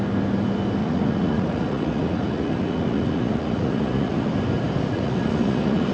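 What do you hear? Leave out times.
E7 series Shinkansen train pulling out and accelerating past, starting as a low steady hum.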